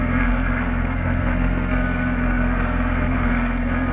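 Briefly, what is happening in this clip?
Engine of a small off-road vehicle running along a dirt track: its pitch drops early as it slows, holds steady for most of the ride.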